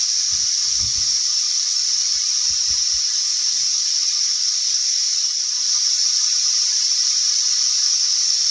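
A chorus of double drummer cicadas calling, a practically deafening, shrill, unbroken buzz that gets a little louder about five and a half seconds in.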